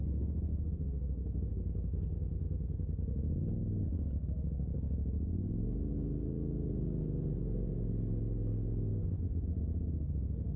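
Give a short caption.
Polaris RZR side-by-side's engine running at low speed, its pitch rising and falling over and over as the throttle is worked while crawling down a rough, muddy trail. Heard from the driver's seat, with a low rumble underneath.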